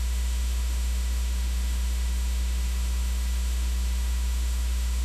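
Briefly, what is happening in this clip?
Steady low electrical mains hum with an even hiss and faint steady higher tones, unchanging throughout: the background noise of the audio recording, with no other sound.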